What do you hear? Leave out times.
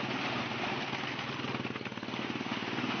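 Motorcycle engines running loud and steady as riders circle the wall of a well-of-death stunt show.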